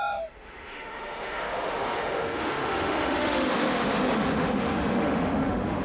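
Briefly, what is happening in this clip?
A short horn-like blast of several held pitches at once.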